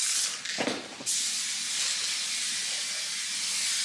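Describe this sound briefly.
Aerosol spray paint can hissing in several sprays as lines go onto a tiled wall.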